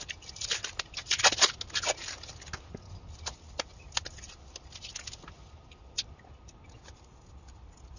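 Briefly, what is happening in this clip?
Blue masking tape being peeled and torn off the steel head of a hatchet multitool: irregular crackling rips and crinkles.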